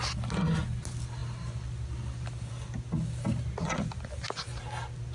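Scattered scuffs, scrapes and clicks as a savannah monitor shakes and drags a white rodent in its jaws over loose terrarium substrate, over a low steady hum.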